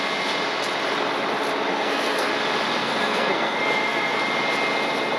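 Heavy rotator tow truck's diesel engine running steadily at idle, an even constant noise with a thin steady high tone over it.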